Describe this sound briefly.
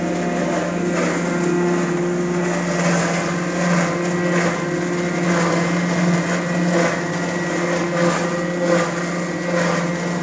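Electric ginger garlic paste grinding machine running steadily as garlic and ginger are fed into it: a constant motor hum with a regular pulsing grinding noise over it.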